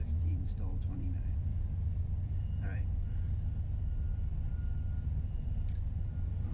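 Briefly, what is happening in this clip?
A truck's diesel engine idling steadily, heard from inside the cab as a constant low rumble, with a few brief fragments of low speech over it.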